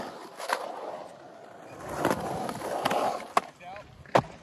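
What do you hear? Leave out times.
Skateboard wheels rolling on a concrete bowl, rumbling in two long runs, with several sharp clacks of the board.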